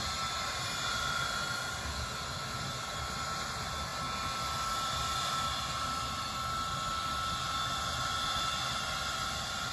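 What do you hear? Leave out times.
Avro Vulcan XM655's Rolls-Royce Olympus turbojets running steadily in a ground run: a high, even whine over a constant rush of jet noise.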